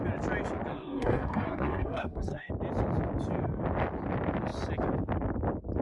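Wind buffeting the microphone in a steady rough rumble, with a voice talking indistinctly over it.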